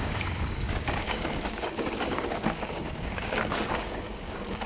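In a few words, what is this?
mountain bike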